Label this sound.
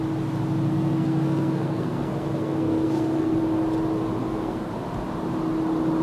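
hum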